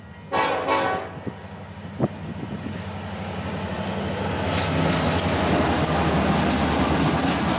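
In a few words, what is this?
freight train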